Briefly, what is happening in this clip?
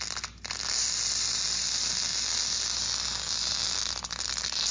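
Aerosol can of silicone lubricant spraying through its thin extension straw.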